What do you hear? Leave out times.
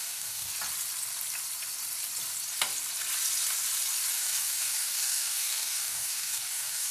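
Breaded chicken strips frying in hot oil in a skillet, a steady sizzling hiss.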